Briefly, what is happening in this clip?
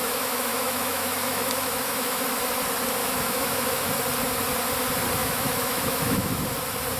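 A honeybee swarm buzzing: a loud, steady hum of a great mass of bees in flight as the colony swarms out of its hive.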